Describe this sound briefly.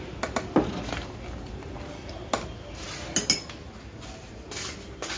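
Cutlery and dishes clinking and knocking together at an irregular pace.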